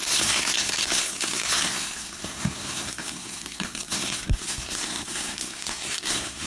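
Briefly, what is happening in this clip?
Plastic bubble wrap being crumpled and rustled by hand, a crinkling that comes and goes in waves, with two sharp pops along the way.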